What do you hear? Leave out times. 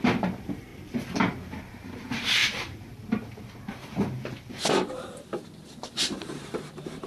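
Wooden nightstand being handled and its cabinet door opened and closed: a string of wooden knocks and clunks.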